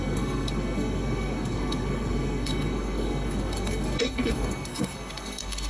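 Tarot cards handled on a tabletop: a card is laid down and turned over with a faint click, then a few sharp clicks of cards are heard about four to five seconds in, over a steady low background hum.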